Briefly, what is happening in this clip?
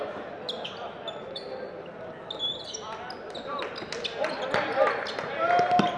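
Live basketball game in a gym.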